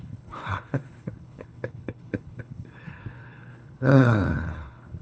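A man's wordless, excited vocal reaction about four seconds in: a breathy intake followed by a loud 'ohhh' that falls in pitch, with a few soft clicks before it.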